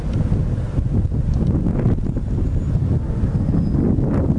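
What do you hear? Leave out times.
Wind buffeting the microphone, a steady low rumble.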